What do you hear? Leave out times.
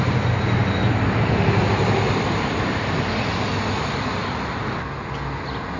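City street traffic.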